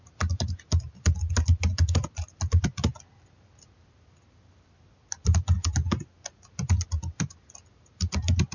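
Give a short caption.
Typing on a computer keyboard: quick runs of keystrokes in three groups, broken by short pauses.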